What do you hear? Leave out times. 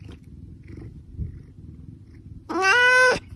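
Domestic cat meowing repeatedly.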